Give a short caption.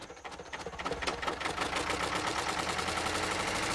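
Stationary diesel engine starting: a few slow, uneven firing strokes.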